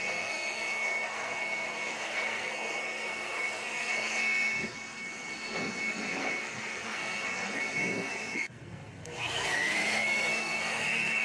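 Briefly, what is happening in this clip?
Handheld electric blower running with a steady high whine, blowing dust off sound equipment.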